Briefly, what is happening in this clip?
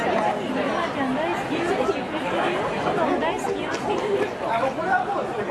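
Crowd chatter: many voices talking over one another in a busy dining hall, steady throughout.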